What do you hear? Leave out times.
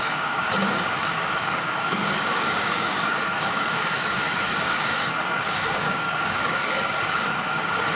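Small wood lathe running with a steady whine, a hand-held chisel scraping the spinning wooden spindle at times.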